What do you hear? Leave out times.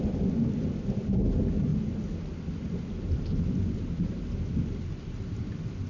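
Long rolling thunder.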